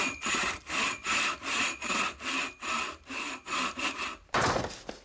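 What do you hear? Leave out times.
Hand tool scraping back and forth on the parts of a small Honda outboard motor being repaired.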